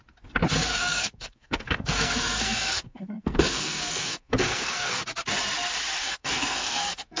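Milwaukee cordless electric ratchet spinning Torx bolts out of a car's engine undertray, running in a series of short bursts with brief silences between, each burst a steady high whine.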